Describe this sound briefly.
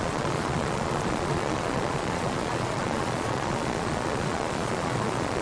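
Fast mountain creek rushing and splashing over boulders in small whitewater cascades, a steady, loud rush of water.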